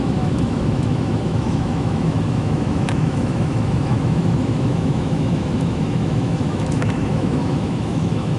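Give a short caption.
Steady cabin roar of a Boeing 777-300ER on approach, heard inside the cabin by the wing: its GE90-115B engines and the airflow make a low, even rumble with a faint steady hum in it.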